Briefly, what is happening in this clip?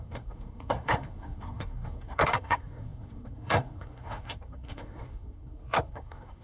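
Plastic snap clips of an LED TV's back cover clicking loose as the cover is pried open with a flat plastic pry tool: scattered sharp clicks and snaps.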